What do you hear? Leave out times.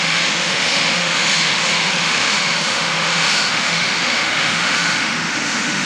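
The four TP400 turboprop engines of an Airbus A400M Atlas running loud and steady as the aircraft taxis on the runway, a dense propeller-and-turbine noise with a steady whine.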